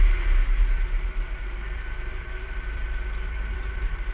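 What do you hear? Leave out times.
Car driving on wet, slushy pavement: a steady low rumble of road and wind noise with tyre hiss.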